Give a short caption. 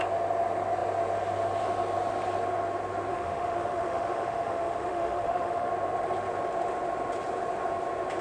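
Electric motor of an external zip roller screen running with a steady hum as it winds the screen fabric up.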